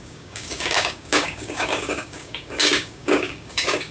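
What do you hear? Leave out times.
A handful of short, sharp crunches and crackles, irregularly spaced, as savoury dough-coated peanuts are bitten and chewed.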